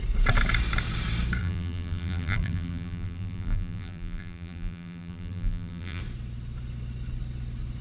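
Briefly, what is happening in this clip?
Lifted 4x4's engine crawling at low speed over rock, its revs rising and falling in several pushes, with tyres grinding and crunching on loose rock.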